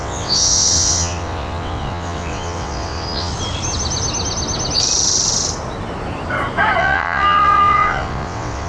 Mountain blvd. Oakland - MBLVD ambience
last of the recordings from Mountain blvd.